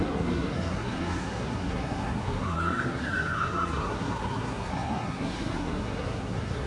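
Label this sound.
siren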